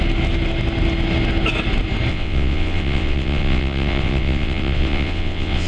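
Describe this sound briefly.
Steady cabin noise of a Boeing 767-300ER taxiing, its jet engines running at low taxi power with a constant hum and steady whine through the airframe.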